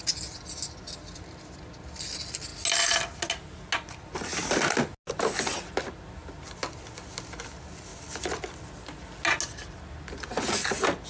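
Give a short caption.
Keychain pieces with metal split rings clinking and jangling as they are handled and set down on a table, mixed with plastic organizer drawers being pulled open and clacking. A string of short clicks and clatters, with a few abrupt cuts.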